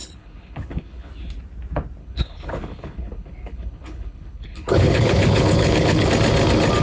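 Juki industrial sewing machine stitching a purse seam in one steady run of about two and a half seconds, starting about four and a half seconds in and stopping abruptly. Before it, only faint clicks and rustles of the work being handled and repositioned.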